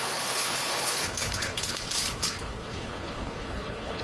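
Wire-feed welder tack welding steel: a few short bursts of crackling arc about one to two and a half seconds in.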